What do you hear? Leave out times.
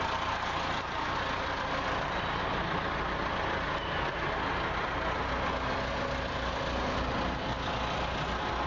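Diesel engine of a Caterpillar 416 backhoe loader idling steadily.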